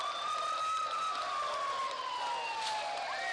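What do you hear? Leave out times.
Wailing siren.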